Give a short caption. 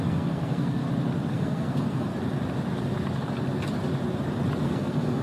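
Truck's diesel engine running steadily under way, with tyre and road noise.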